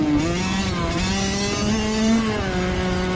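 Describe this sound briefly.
Two-stroke motocross dirt bike engines riding a track, revving up and down over and over as the throttle opens and closes, with two engine notes crossing each other.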